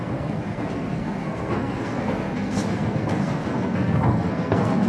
docks de jolliette marseille
enregistré sur nagra ares bb lors du tournage vieilles canaille